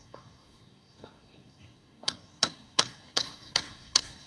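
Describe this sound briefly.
Hand-tool strikes on bamboo.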